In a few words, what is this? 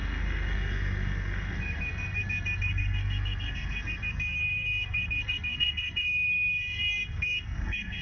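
tractor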